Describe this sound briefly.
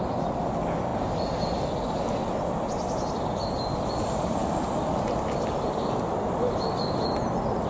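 Wind noise buffeting the microphone.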